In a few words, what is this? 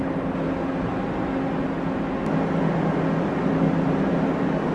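vehicle engine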